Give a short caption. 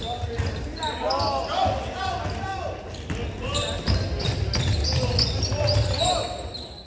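Basketball game noise in a gym hall: the ball bouncing on the hardwood floor amid spectators' voices and shouts.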